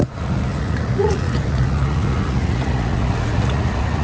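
Steady low rumble of a car driving slowly on a rough dirt road, heard from inside the cabin, with one sharp knock just after the start.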